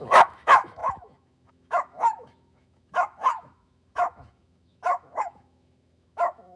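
Small long-haired chihuahua-mix dog barking: a quick run of four barks, then short barks mostly in pairs with pauses between.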